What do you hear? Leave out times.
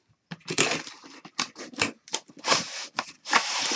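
Cardboard packaging being handled as the box is opened.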